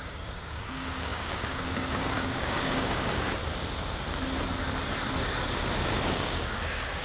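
Marinated beef burger patties sizzling steadily as they sear on a very hot griddle plate over charcoal.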